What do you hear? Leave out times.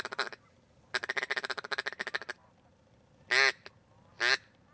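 Duck call blown close by: two rapid chattering runs.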